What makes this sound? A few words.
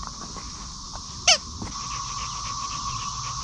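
squeaky toy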